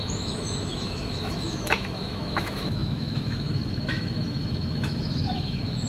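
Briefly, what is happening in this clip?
Night crickets trilling steadily, with scattered sharp clicks and scrapes of chopsticks against a foil tray, over a low steady hum.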